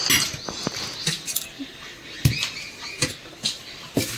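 Scattered light clicks and taps of stainless steel plates, bowl and serving spoon being handled at a meal table. The loudest comes about a third of a second in, and about half a dozen fainter ones follow at irregular intervals.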